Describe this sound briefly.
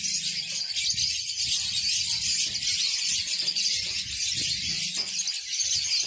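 Many caged songbirds chirping and twittering at once in a dense, continuous high-pitched chorus.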